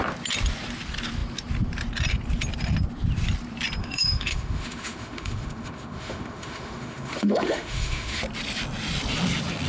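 Small metal folding kayak anchor clinking and knocking as it and its rope are handled, with many light scattered clicks. One louder sharp sound about seven and a half seconds in.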